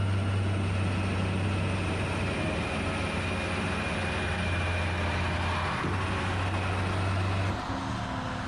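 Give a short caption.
Tow truck engine running with a low, steady drone at raised idle while the winch pulls a stuck pickup in on its cable.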